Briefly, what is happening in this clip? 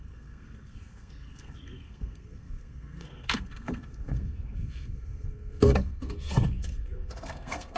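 Small electric boat motor humming steadily, most likely the bow trolling motor moving the bass boat slowly while it trolls.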